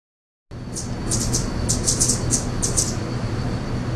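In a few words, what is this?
hummingbird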